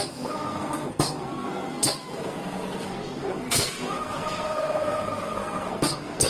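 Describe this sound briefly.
Automated assembly machinery working on an aluminium engine casing: about seven sharp mechanical clicks and clacks at irregular intervals over a running hum, with short steady whines rising and stopping between them.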